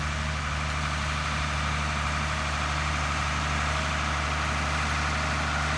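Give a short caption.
Fendt Farmer 311 LSA tractor's four-cylinder diesel engine running at a steady speed while it pulls a rotary tedder through cut grass. It grows gradually louder as the tractor comes closer.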